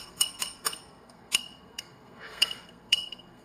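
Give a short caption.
Metal chopsticks clinking and scraping against a ceramic bowl in quick runs of light ticks while noodles are shoveled from it.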